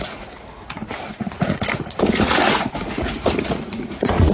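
Plastic bag crinkling and a boxed figure knocking and scraping against a cardboard shipping carton as it is pulled out. Irregular rustles and knocks, loudest about two and a half seconds in, with another cluster of knocks near the end.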